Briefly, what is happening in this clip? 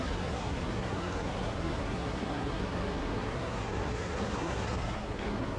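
Waterfall rushing steadily: a loud, even wash of falling-water noise with no breaks.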